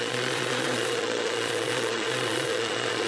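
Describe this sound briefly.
Countertop blender running at a steady, unchanging pitch, pureeing canned whole peeled plum tomatoes.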